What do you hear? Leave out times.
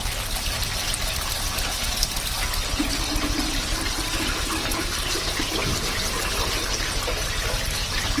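Steady rushing water, with faint low tones swelling in and out several times.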